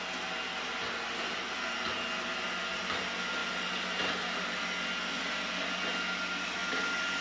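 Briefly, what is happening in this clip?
iRobot Roomba 980 robot vacuum running across a tile floor: a steady noise from its motors and brushes, with a faint high whine.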